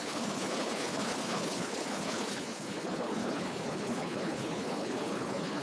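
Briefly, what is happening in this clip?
Steady rush of water tumbling down rocky mountain cascades and waterfalls.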